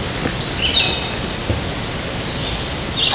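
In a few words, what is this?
water splash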